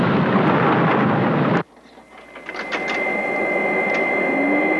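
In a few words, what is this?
wind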